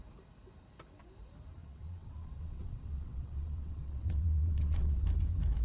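Car pulling away from a level crossing and driving over the railway tracks, heard from inside the cabin: a low engine and road rumble that builds up, with a quick series of knocks and rattles near the end as the tyres go over the rails.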